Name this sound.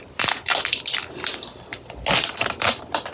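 plastic packaging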